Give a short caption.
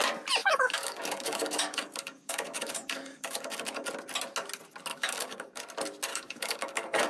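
Crackling of the plastic wrap on a new mini excavator seat, with clicks and rattles of the seat belt and buckle being handled.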